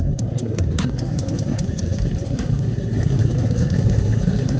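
Honda Elite E scooter's small engine running steadily at idle, with a rapid light ticking over it.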